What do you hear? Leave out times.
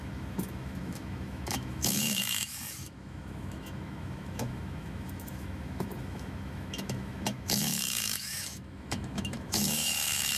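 DeWalt cordless impact wrench hammering in about six short bursts on the bolts of a truck's brake rotor hub. A steady low mechanical hum runs underneath.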